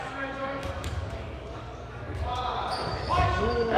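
Dodgeballs bouncing and thudding on a hardwood gym floor under players' and spectators' overlapping voices, all echoing in a large gymnasium. The shouting grows louder near the end.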